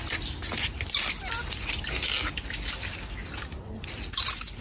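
Baby macaque giving two short, shrill squeals, about a second in and again near the end, with faint scuffling between them.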